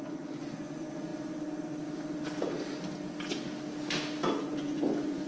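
Metal locker doors being handled: a few sharp clicks and knocks about two to four seconds in, the loudest near the middle of them, over a steady low hum.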